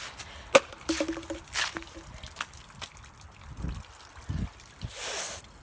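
Plastic water bottle being flipped: a sharp knock about half a second in as it lands, then scattered rustling, two dull thumps and a short hiss near the end.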